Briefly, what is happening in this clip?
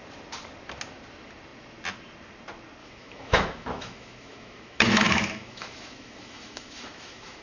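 Irregular clicks, knocks and rattling scrapes of a door and wooden cabinet doors and drawers being handled and opened.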